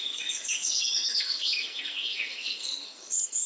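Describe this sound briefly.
Birds chirping and singing in rapid gliding notes, with short lulls.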